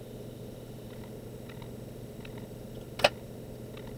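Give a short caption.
Steady low room hum with scattered faint taps and clicks from a paintbrush working on a wooden airplane model.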